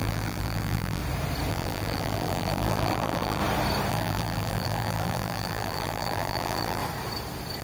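Outdoor ambience on a phone microphone: a low rushing rumble that swells and eases, with faint crickets chirping steadily in a high, regular pulse.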